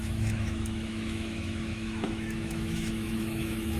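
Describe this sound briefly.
Steady mechanical hum, two constant tones over a low rumble that swells slightly a couple of times.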